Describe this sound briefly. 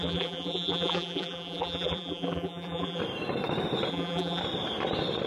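Consumer New Year's Eve fireworks going off all across a city: dense, constant crackling and banging from many firecrackers and shells at once.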